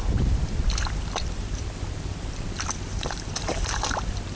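Bare hands squelching and groping through wet mud in a shallow puddle, a scatter of short wet clicks and smacks, over a low rumble that is strongest in the first second.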